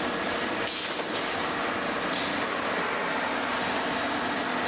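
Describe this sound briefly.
Three-spindle CNC router running and cutting MDF door panels: a steady, loud mix of spindle whine and cutting noise. Short compressed-air hisses break in several times, and faint high whines rise and fall now and then.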